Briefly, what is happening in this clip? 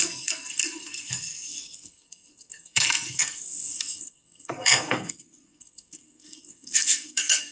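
A metal wire whisk clinking and scraping against a glass bowl while whisking thick tahini, in irregular strikes with a couple of short pauses.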